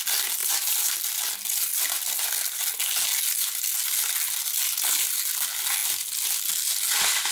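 Clear plastic wrapping crinkling and crackling as it is peeled by hand off a small clay teapot, a continuous crackle of many small crinkles.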